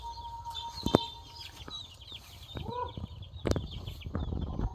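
Chickens clucking, with small birds chirping and a few sharp knocks, the loudest near the end.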